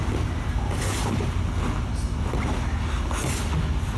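Jiu-jitsu gis swishing and bodies shifting on a foam mat during a side-to-side passing drill: two short swishes about two seconds apart, over a steady low hum.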